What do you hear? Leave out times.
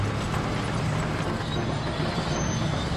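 Bulldozer engine running steadily, a loud, even low rumble with dense mechanical noise over it.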